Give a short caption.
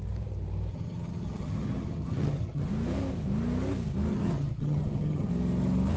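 Formula offroad buggy's engine revving hard in repeated bursts, each rising and falling in pitch.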